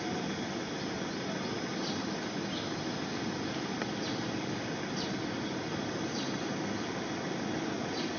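Steady outdoor background noise, a continuous even hiss, with faint short high chirps about once every second or so.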